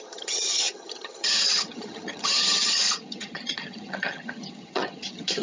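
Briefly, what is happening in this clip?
Cordless drill-driver driving screws into wood in a series of short bursts of motor whine.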